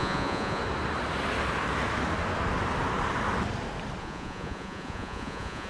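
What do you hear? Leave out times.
Bombardier Flexity M8D-NF2 low-floor trams running on street track: electric traction motors whining high.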